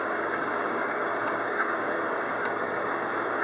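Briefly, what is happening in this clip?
Steady rain falling, an even hiss with occasional light ticks of drops.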